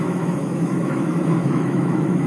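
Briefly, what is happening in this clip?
London Underground Northern line tube train pulling out of a deep-level platform.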